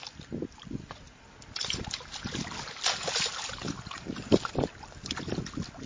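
Shallow muddy water splashing and sloshing as hands grope through it for fish, in irregular splashes, with one sharper splash a little past halfway.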